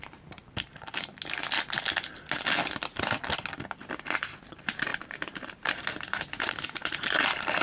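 Foil-lined hockey card pack wrapper torn open and crinkled by hand. Crackling and tearing start about a second in and are loudest near the end.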